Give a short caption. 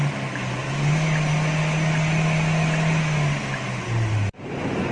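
2015 Ford EcoSport engine being revved in park, its note rising and falling several times.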